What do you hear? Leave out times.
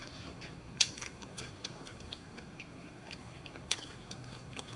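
Close-miked chewing and biting on a bone-in chicken wing: scattered, irregular wet mouth smacks and small crunches.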